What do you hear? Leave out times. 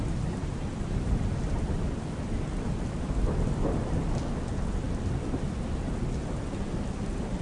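Steady rain with thunder.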